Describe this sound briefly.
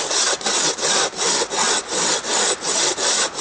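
Bucksaw cutting through a fallen conifer log by hand.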